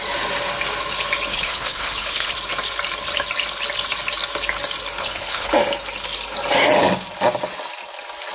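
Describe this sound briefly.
Marinated chicken pieces sizzling in hot oil in a stainless steel pot, a steady frying hiss.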